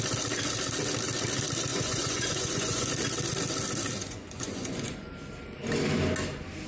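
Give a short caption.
Sahara sewing machine stitching through fabric in two fast, even runs.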